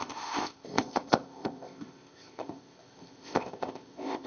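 Light clicks and clacks of a pinball flipper mechanism worked by hand: the plunger moves in and out of the coil and the end-of-stroke switch opens and closes. Several clicks come in the first second and a half, then a couple more about three and a half seconds in and near the end.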